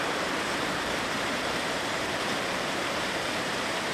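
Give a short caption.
Steady rushing of a shallow, rocky river running over small rapids.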